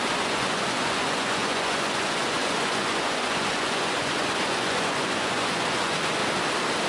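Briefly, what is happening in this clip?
Shallow, rocky river rushing over rapids: a steady, even rush of water.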